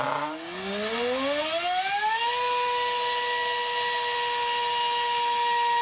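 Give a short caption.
Turnigy 2836 3200 kV brushless motor spinning an APC 4.75x4.75 E propeller on a 3-cell battery in a thrust test.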